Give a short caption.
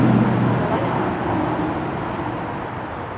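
A motor vehicle passing on a road.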